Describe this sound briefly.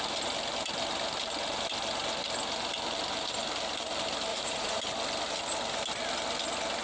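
Tractor engine running steadily, driving the new tubewell's pump through its PTO shaft, with a steady rattle from the drive.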